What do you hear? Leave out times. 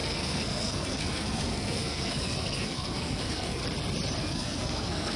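Spa jets churning and bubbling the water in a steady rush.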